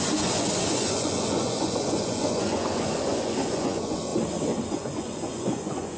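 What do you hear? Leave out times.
Small narrow-gauge steam locomotive running past at low speed: steam hissing, with the clatter of its wheels over the rails.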